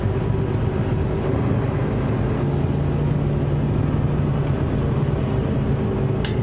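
Mercedes-Benz Actros truck's diesel engine running steadily as the truck drives slowly, a constant low drone. Two short clicks come near the end.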